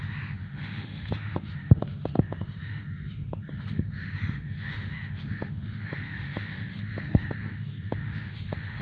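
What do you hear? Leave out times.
A flock of birds calling.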